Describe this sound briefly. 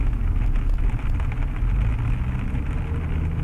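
Car driving on a rain-soaked road, heard from inside the cabin.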